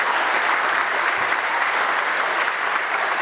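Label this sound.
applause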